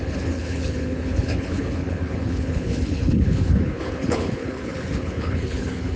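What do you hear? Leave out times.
Construction machinery running steadily with a low hum, with scattered knocks and clanks from the excavation work.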